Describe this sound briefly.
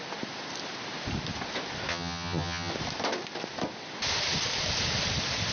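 Heavy thunderstorm rain with hailstones striking hard surfaces as many sharp, scattered clicks and knocks.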